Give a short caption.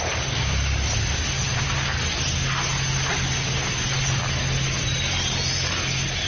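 Steady high-pitched drone of forest insects, with short high chirps dotted through it.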